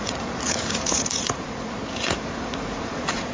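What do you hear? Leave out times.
Thin paper card being handled.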